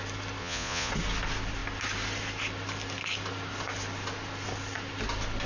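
Pages of a printed manual being turned and handled on a table: light paper rustles and small taps, with a couple of dull bumps, the loudest near the end, over a steady low hum.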